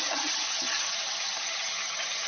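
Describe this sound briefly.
Raw green peas and dal sizzling steadily in hot oil in a nonstick kadai over a medium flame.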